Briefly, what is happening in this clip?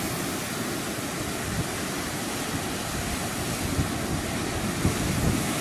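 Ocean surf on a sandy beach: a steady rush of waves breaking and foam washing up the sand. Wind gusts now and then on the microphone.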